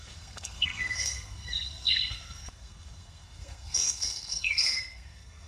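High chirping calls, each sweeping down in pitch and some ending in a briefly held note: one about a second in, another at two seconds, then a quick run of several between four and five seconds. A steady low rumble lies underneath.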